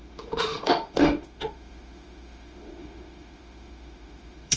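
Snap-lock latches and lid of a stainless steel food storage container being unclipped and opened: a few sharp clicks and knocks in the first second and a half, the loudest about a second in. A few light knocks follow near the end as a carrot is lifted out.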